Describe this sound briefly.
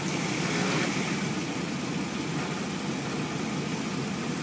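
GMC vehicle's engine idling steadily while it creeps slowly forward at walking pace or less.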